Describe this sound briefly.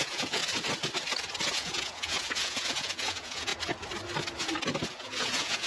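Leafy climbing vines and twigs being torn down by hand: a dense, irregular run of rustling, crackling and snapping foliage.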